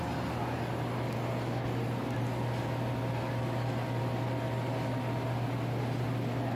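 Steady low mechanical hum with a few fainter steady tones above it, as from indoor building machinery such as ventilation or refrigeration.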